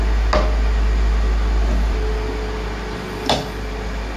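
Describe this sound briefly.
Metal hard-drive casings clicking and knocking as they are handled, laid on one another and set down on a plastic kitchen scale. The sharp knocks are spread out.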